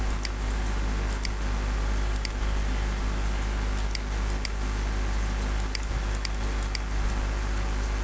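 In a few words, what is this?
computer mouse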